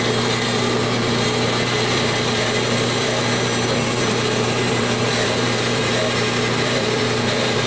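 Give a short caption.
A bandsaw cutting a curved shape from a veneered plywood panel.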